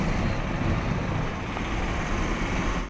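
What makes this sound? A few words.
road traffic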